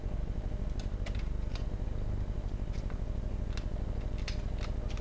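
A dozen or so short, sharp clicks and ticks at irregular intervals, the loudest about two-thirds of the way through, over a steady low hum.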